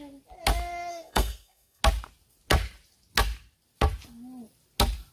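Chopping with a blade: about eight sharp blows at a steady pace, one roughly every two thirds of a second, with a slightly longer gap before the last.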